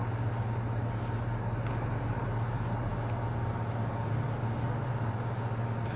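Steady low hum under a short, high-pitched chirp that repeats evenly about two and a half times a second.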